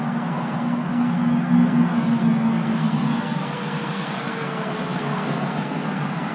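Electric motor and propeller of a 1600 mm Flightline Spitfire RC warbird making a low pass: a whine that drops in pitch as the plane goes by, about three to four seconds in.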